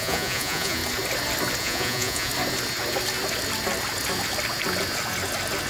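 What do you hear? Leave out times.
Steady stream of water from a miniature DIY pump's clear tube pouring and splashing into a small pool of water, with the pump's little electric motor running.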